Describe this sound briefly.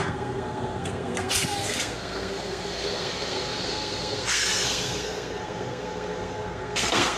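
Stainless steel toilet in an M7 railcar restroom flushing.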